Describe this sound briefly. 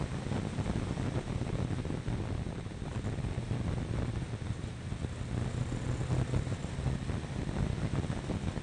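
Triumph Tiger 955i's three-cylinder engine running steadily on the move, mixed with heavy wind noise on the mirror-mounted camera's microphone.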